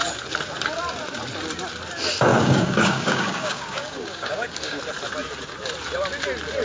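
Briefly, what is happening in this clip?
Voices of people calling out in the background amid outdoor noise.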